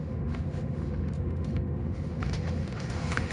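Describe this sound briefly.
A cat eating wet food from a ceramic bowl: an irregular run of small wet licking and chewing clicks, over a steady low background hum.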